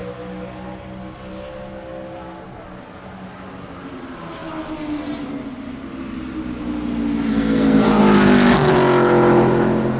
The Milwaukee Mile Raceway
A few stock cars taking practice laps. Olympus LS-10.